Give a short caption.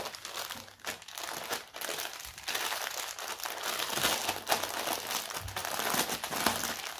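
Clear plastic poly bag crinkling and rustling as gloved hands press on it and pull it open around a folded fabric hoodie.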